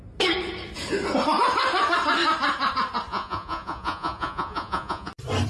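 A person laughing hard, in a long run of quick, even bursts that starts about half a second in and cuts off suddenly near the end.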